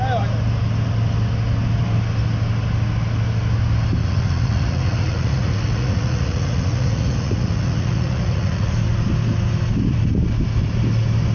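Mobile crane's diesel engine running steadily with a low, even hum while it lifts a tank off a flatbed trailer. A short clatter of knocks comes about nine and a half seconds in.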